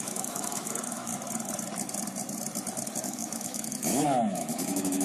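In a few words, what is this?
racing engine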